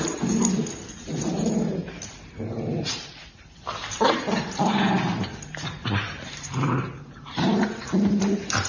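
Small dogs, a miniature dachshund among them, growling in a string of short, low growls while they play-fight over a blanket.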